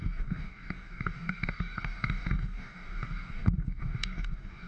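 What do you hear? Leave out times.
Mountain bike rolling fast down a gravel trail: tyres crunching over the gravel, with a constant clatter of rattles and knocks from the bike and camera over the bumps.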